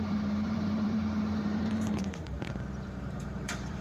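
Komatsu tracked excavator's diesel engine running at a steady pitch that drops to a lower, quieter hum a little over two seconds in. A few sharp clicks sound around the drop and once more near the end.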